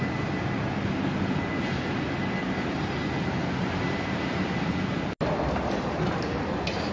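Steady din of an underground car park: a continuous rumbling noise with a faint high steady whistle tone. The sound cuts out for an instant about five and a half seconds in, then the steady noise carries on.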